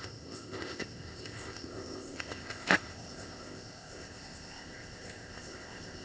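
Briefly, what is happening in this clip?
Crickets chirping steadily at a high pitch.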